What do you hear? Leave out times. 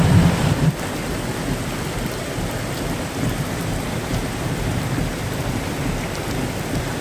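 Muddy flash-flood torrent rushing and churning over rocks, a steady loud wash of water.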